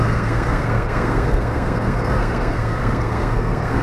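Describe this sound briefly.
Jeep driving at highway speed on wet pavement, heard from inside the cab: a steady hiss of tyres and spray on the wet road over a constant low drone from the engine and drivetrain.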